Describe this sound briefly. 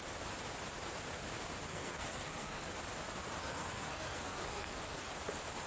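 Crickets chirring in the meadow grass: a faint, steady, high-pitched chorus that never breaks.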